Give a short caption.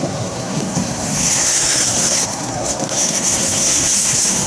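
Plastic bags rustling and crinkling as they are picked up and carried, in a few separate bursts.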